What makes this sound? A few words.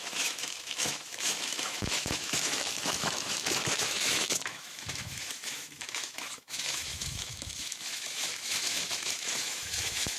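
plastic packaging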